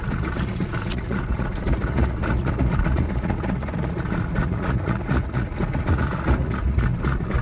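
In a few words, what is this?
boat engine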